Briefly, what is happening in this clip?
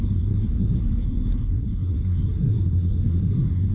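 Dynamic WT9 light aircraft's engine and propeller heard from inside the cockpit: a loud, steady low drone that holds even throughout, with a faint steady high whine above it.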